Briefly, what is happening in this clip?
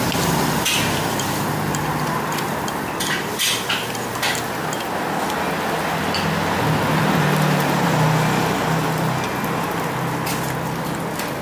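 Metal utensils clinking against dishes during eating.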